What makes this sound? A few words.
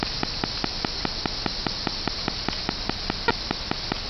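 ticking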